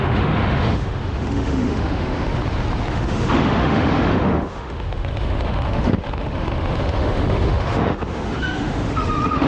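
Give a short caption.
Loud wind rushing over the microphone of a skydiver in freefall.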